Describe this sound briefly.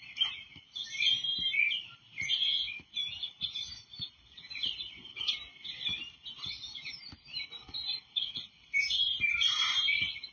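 Recorded birdsong played from a bird video through the monitor's speaker.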